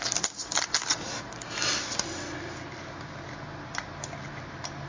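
Football trading cards being handled close to the microphone: a quick run of clicks and rustling in the first second or two, then a few light clicks.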